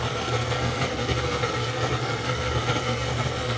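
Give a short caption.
Super 8 film projector running: a steady mechanical whirr with a constant hum that does not change across the cuts in the film.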